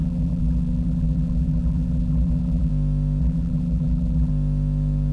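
Steady electrical hum and hiss from the recording: a constant drone made of several fixed low tones under a layer of hiss, unchanging throughout. A man's voice starts right at the very end.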